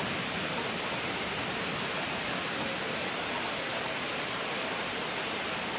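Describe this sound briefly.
Steady rain storm: rain falling in an even, unbroken hiss.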